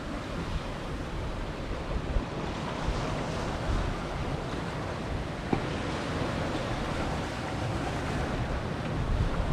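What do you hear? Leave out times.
Rushing, breaking sea and wind around a Vancouver 34C sailing yacht running through whitecapped ocean swells, with wind buffeting the microphone in a low, uneven rumble.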